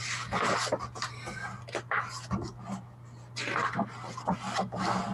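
Pages of a hardcover picture book being turned and handled, giving several bursts of paper rustling, the longest about three and a half seconds in.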